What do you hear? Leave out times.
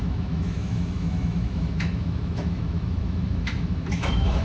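Electric train standing at a station: a steady low hum from the railcar's onboard equipment.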